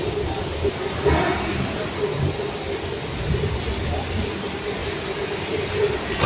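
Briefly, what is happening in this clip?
Heavy rain pouring down steadily, a constant hiss.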